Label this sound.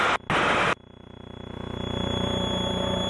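radio static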